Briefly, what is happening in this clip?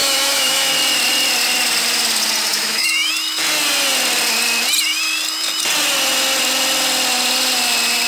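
Ryobi P251 brushless hammer drill in hammer mode at speed two, boring into a concrete block: a steady motor whine under load, its pitch wavering slightly.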